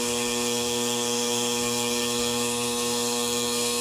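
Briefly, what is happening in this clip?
Lionel 773 Hudson toy steam locomotive's electric motor running on the test bench with the wheels turning freely: a steady motor hum.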